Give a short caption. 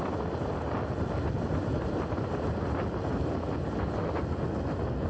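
Electric skateboard coasting downhill at speed: a steady rush of wheels rolling on asphalt and wind buffeting the microphone.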